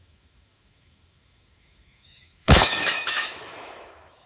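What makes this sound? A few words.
revolver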